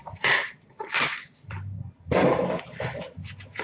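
Hands handling a metal card tin and its packaging: a few short scrapes and knocks, with a longer rustle about two and a half seconds in.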